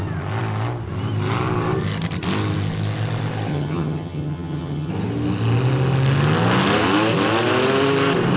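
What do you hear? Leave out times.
Several demolition derby cars' engines revving up and down together, overlapping, as the cars drive and shove through mud, with scattered knocks and clatter of car bodies hitting.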